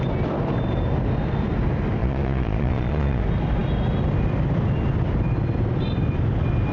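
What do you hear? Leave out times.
Steady, loud road-traffic noise.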